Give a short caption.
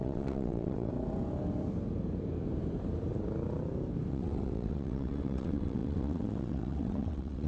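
Several Honda CBR500R parallel-twin motorcycles idling together.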